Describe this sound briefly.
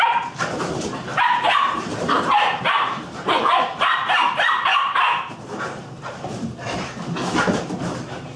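Dogs barking in play, rapid barks in two long runs.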